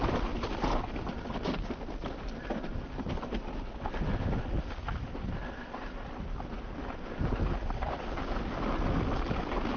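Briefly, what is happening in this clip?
Enduro mountain bike riding down rocky singletrack: tyres crunching over loose rock and gravel, with the bike rattling and knocking over the bumps all the way.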